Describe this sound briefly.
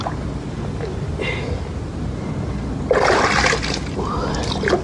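Water splashing and sloshing in a small inflatable above-ground pool as a person twists and sweeps her arms through it, in irregular splashes with a few louder ones.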